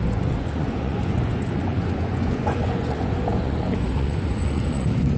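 Steady rumble of road traffic, with a car driving past close by.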